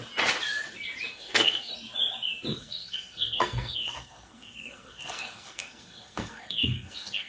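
Small birds chirping repeatedly in the background, short high calls, over a few soft knocks and thumps from objects being handled.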